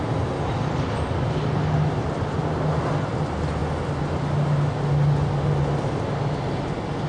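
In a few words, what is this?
traffic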